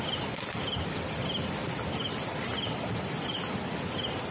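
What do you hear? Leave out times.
Knife cutting ginger and tomatoes on a banana leaf, with a few sharp clicks as the blade goes through, over steady outdoor background noise.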